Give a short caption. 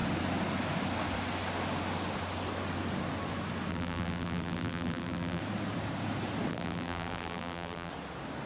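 Surf breaking and washing up a pebble beach.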